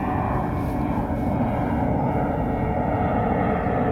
虎頭山, Huxi Township - Aircraft flying through
Aircraft flying through, On the coast
Zoom H2n MS +XY